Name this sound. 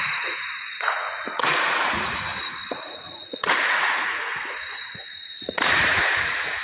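cricket bat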